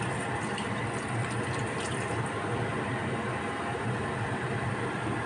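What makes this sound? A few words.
pouring liquid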